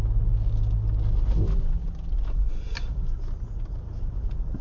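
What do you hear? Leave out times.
Car driving, with a steady low engine and road rumble.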